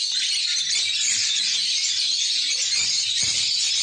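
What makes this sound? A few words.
lovebird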